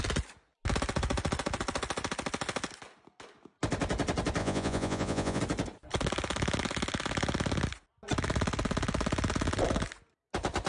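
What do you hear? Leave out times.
Full-auto AK-pattern rifles and pistols firing long bursts, about a dozen one after another, each stopping abruptly before the next.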